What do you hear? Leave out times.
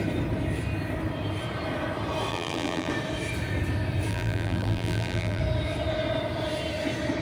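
Double-stack container train's loaded well cars rolling past close by: a continuous rumble of steel wheels on rail, swelling louder a couple of times, with steady high wheel squeal ringing over it.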